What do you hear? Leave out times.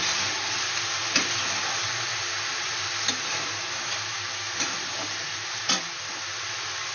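Diced capsicum, potato and brinjal sizzling in hot oil in a kadai as a metal spatula stirs them. A steady hiss runs throughout, with a few sharp knocks of the spatula against the pan.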